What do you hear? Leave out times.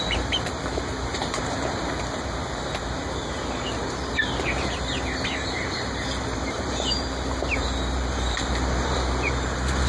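Young Ameraucana chickens peeping.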